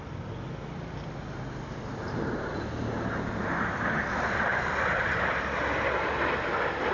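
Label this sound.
jet aircraft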